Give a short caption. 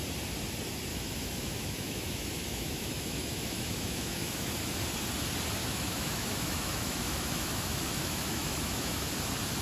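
Shifen Waterfall, a wide, heavy cascade, rushing steadily: a constant loud noise of falling water, deepest in the low rumble.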